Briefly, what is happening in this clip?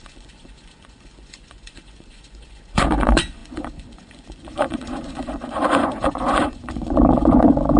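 Underwater recording.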